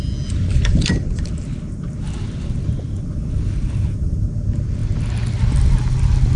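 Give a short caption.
Low steady hum of a bass boat's motor, stepping in pitch a couple of times, with scattered knocks and clicks on the boat.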